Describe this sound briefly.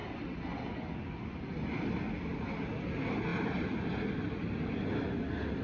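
Jet engines of a taxiing Boeing 747 freighter running at low taxi power: a steady, loud engine noise with a faint whine on top.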